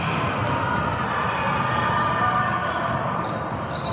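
A basketball bouncing on a gym floor, over a steady din of spectators' voices.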